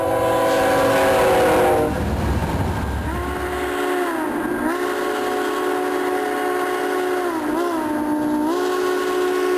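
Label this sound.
train horn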